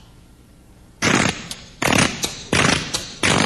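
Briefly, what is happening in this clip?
A man making vocal percussion into a microphone, a beatbox-style drum beat.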